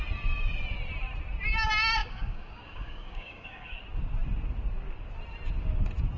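A high-pitched human shout with a wavering pitch, about half a second long, about two seconds in, over a low steady rumble.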